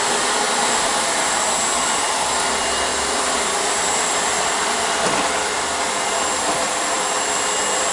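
Ecovacs Deebot N78 robot vacuum running steadily across a hardwood floor: the even whir of its suction fan and brushes, with a faint thin high whine.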